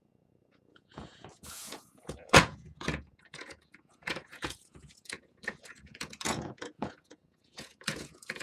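A plastic refillable tape-runner adhesive dispenser being opened and its used-up reel cartridge handled: a quick string of plastic clicks, snaps and rattles, with one sharp snap about two and a half seconds in.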